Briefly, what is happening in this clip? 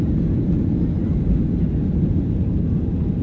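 Boeing 737-800 jet engines (CFM56) at takeoff thrust, heard from inside the cabin.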